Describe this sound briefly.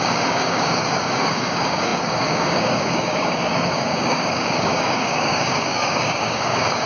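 Steady rush of flowing canal water.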